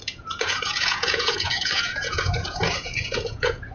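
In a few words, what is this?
paper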